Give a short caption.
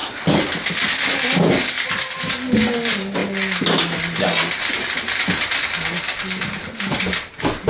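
Plastic 3x3 speed cubes being turned fast, a dense rapid clicking rattle, with sharp knocks as cubes are handled and set down on the timer mats. Low talk murmurs underneath.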